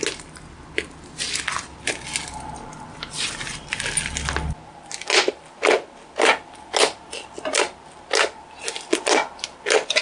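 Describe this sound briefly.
Old, aerated green slime full of air bubbles being poked, squeezed and kneaded by hand, crackling and popping as the trapped bubbles burst.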